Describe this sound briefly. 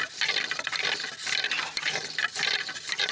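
Pump drill with a heavy disc flywheel spinning a wooden spindle into a wooden board: a rough grinding and squeaking of wood on wood that swells and fades in a steady rhythm with each pump stroke.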